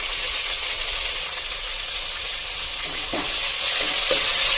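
Sliced onions, green chillies and fresh tomato pieces sizzling in hot oil in a pan. About three seconds in a spatula starts stirring them, with a couple of light knocks, and the sizzle grows louder.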